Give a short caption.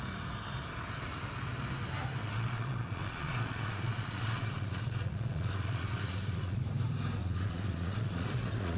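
A gas welding torch flame hissing as it heats and welds a scooter's steel chassis, over a steady low mechanical drone that runs the whole time.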